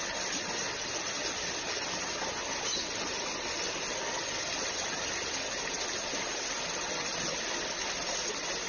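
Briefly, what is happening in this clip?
Steady outdoor background hiss by a muddy creek.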